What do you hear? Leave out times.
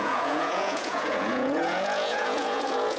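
Subaru Impreza's flat-four engine revving hard, rising and falling again and again, with tires squealing and skidding as the car is driven sideways through a timed course.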